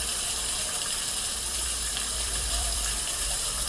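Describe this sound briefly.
A steady high hiss with a faint, uneven low rumble, from the soundtrack of a phone video of the night sky played back on a computer.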